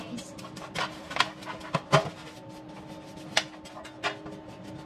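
Pastry brush scraping and tapping inside a loaf pan while greasing it with butter: irregular light clicks and knocks, a few sharper ones around two seconds in.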